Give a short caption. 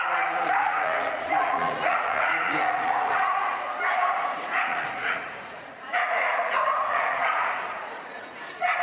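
A dog barking rapidly and almost without a break during an agility run.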